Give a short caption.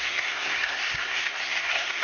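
Audience applauding steadily, a dense clatter of many hands clapping that eases slightly in the later part.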